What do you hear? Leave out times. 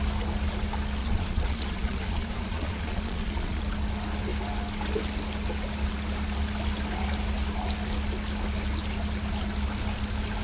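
A small boat moving slowly along a river: a steady low drone with one constant tone under an even rush of water.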